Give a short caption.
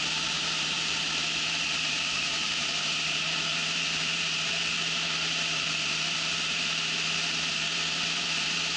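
Ultralight trike's engine and propeller running at a steady cruise in flight: a constant drone with a loud hiss of rushing air over it, unchanging throughout.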